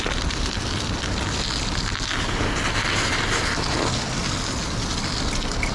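Wind rumbling on the microphone of a bicycle-mounted camera while riding, with the tyres crackling over a snow-covered path and frequent small clicks and rattles from the bike.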